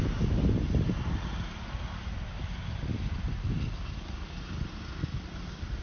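Wind noise on the microphone: an uneven low rumble that swells and fades.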